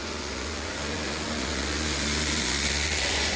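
A car approaching and passing close by, its engine and tyre noise growing steadily louder towards the end.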